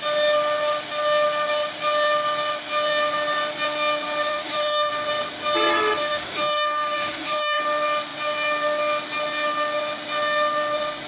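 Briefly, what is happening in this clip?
CNC router spindle whining at one steady pitch while its cutter carves relief patterns into a wooden bed panel, with a hiss of the bit cutting wood over it. The loudness pulses gently as the cutter works.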